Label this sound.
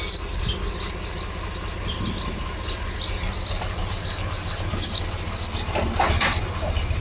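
bird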